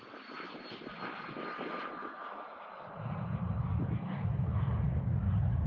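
Cessna Citation CJ2's twin turbofan engines at takeoff power as the jet rolls down the runway and lifts off: a rising jet roar with a faint high whine. About three seconds in, a deep rumble sets in beneath it.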